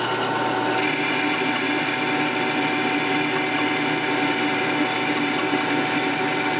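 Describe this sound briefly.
Metal lathe starting up and turning down the outside diameter of a Zastava M70 AK rifle barrel: a steady machine whine with several fixed tones over the noise of the cut.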